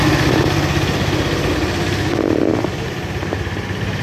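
An engine idling steadily with a low, even hum, and a brief louder sound about two and a half seconds in.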